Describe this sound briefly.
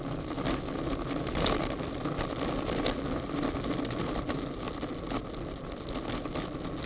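Wind rushing over a bike-mounted action camera's microphone while riding a road bike at about 40 km/h, with road rumble from the tyres and frequent short knocks and rattles from the loosely mounted camera.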